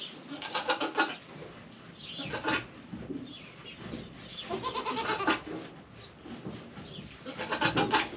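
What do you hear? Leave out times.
Goats bleating.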